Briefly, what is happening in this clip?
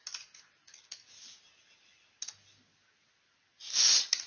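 Computer keyboard keystrokes, tapped in short runs while text is typed into a form.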